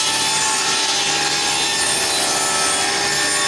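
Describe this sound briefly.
Angle grinder with a sanding disc sanding a wooden pallet board, its whine drifting in pitch as it bears on the wood.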